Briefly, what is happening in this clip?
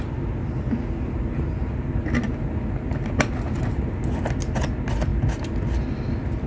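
Light clicks and scrapes of an empty plastic coffee bottle being handled and its screw cap twisted back on.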